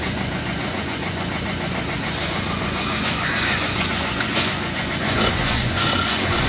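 Maruti Swift Quadrajet 1.3-litre four-cylinder diesel idling steadily at about 1000 rpm, with a freshly replaced timing chain and no chain tick; near the end it revs up and holds at about 2000 rpm.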